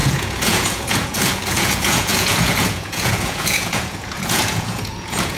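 Ice cubes clinking and clattering in a plastic bag of packaged ice as they are taken out by hand: a quick, irregular run of clicks and knocks.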